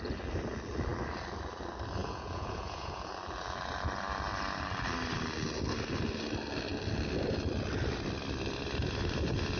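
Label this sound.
model airplane engine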